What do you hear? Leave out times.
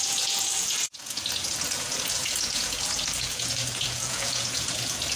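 Batter-coated Bombay duck fillets deep-frying in hot oil: a steady, crackling sizzle.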